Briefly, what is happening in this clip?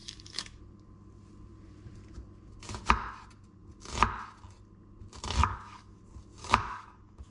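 Chef's knife cutting an onion on a wooden cutting board. First come a few separate knocks of the blade on the board.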